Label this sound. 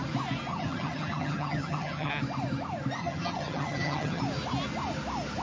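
siren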